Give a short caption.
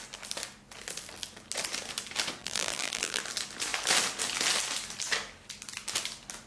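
Soft crinkling and rustling of a clear plastic bag and cardboard packaging as a parcel is opened and a cloth needle case is unwrapped.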